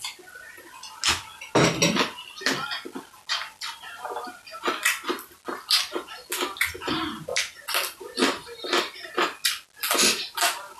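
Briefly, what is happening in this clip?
Wet eating sounds of khanom jeen rice noodles being slurped and chewed by hand: a steady run of short, sharp mouth smacks and clicks.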